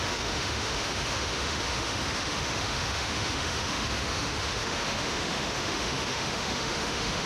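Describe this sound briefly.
Rushing water of a mountain stream.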